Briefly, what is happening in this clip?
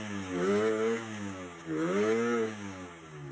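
Yamaha RD350's air-cooled two-stroke parallel-twin engine, freshly started, being blipped on the throttle over and over.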